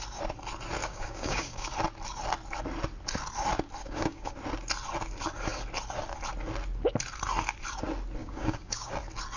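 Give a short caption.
Close-miked biting and chewing of frosty, snow-like ice: a dense, continuous run of crisp crunches and crackles as the ice is bitten off and ground between the teeth.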